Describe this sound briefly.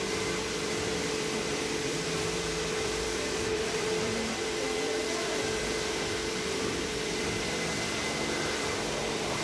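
High-pressure car washer running steadily: the pump motor's hum under the hiss of the water jet spraying onto the car's wheels and body.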